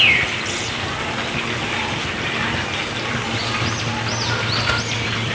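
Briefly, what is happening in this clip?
Metal kitchen tongs clicking now and then as fried chicken pieces are lifted out of a pan of oil, over a low steady background with scattered short high chirps.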